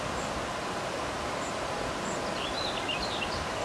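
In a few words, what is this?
bird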